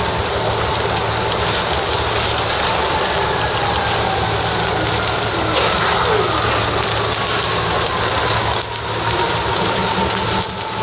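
Steady rushing hiss of a house fire burning while fire-hose water streams pour onto it, over the low steady drone of a fire engine running its pump. One sharp crack about six seconds in.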